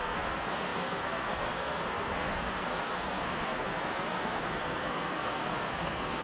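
Waterfall: a steady, even rush of falling water, with a momentary drop near the end.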